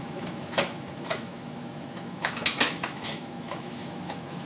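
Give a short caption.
Crinkling and crackling of a white wrapper handled by a toddler's hands: irregular clusters of short, sharp clicks and crackles, with pauses between.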